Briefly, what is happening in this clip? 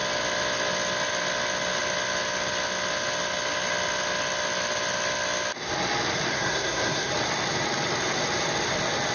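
Gold ore processing machinery running steadily, with electric motors, conveyor and vibrating ore feeder giving a continuous high-pitched whine.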